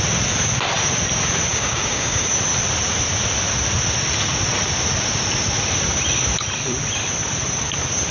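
Steady high-pitched drone of insects, with a few sharp clicks from eating pineapple; the loudest click comes about half a second in, and there are more near the end.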